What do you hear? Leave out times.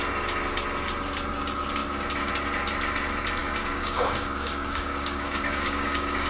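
A milking machine running on a cow.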